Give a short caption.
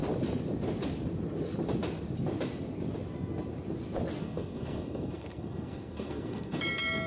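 Passenger train running on the track, heard from aboard: a steady rumble with the wheels clicking over rail joints.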